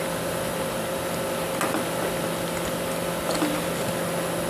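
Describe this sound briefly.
A few light clicks and taps from handling a perfboard circuit board with plastic screw-terminal blocks.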